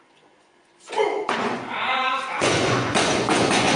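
Shouting voices as a snatch is lifted, then a loaded barbell with rubber bumper plates is dropped onto the lifting platform with a heavy crash, knocking a few more times as it settles. The lift is a failed snatch, ruled no lift.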